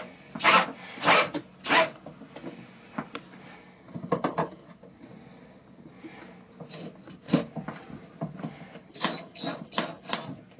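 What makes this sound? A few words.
cordless drill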